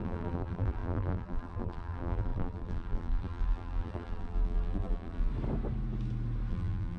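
Car driving at speed: steady low engine and road noise, with wind buffeting the microphone.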